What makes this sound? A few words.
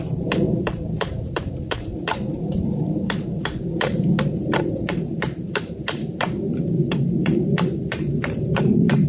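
hammer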